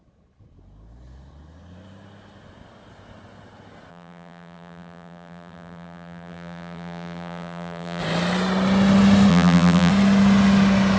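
Mercedes W463 G-Class engine pulling through sand, its pitch rising slowly over several seconds. About eight seconds in it gets much louder and holds a steady high-revving note as the vehicle climbs a sandy slope.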